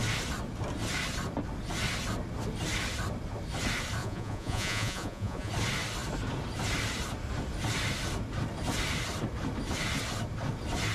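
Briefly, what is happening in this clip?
W class steam locomotive working upgrade.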